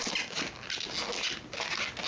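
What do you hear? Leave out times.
Latex twisting balloon (a black 160) rubbing and squeaking in short, irregular strokes as it is twisted into pinch twists by hand.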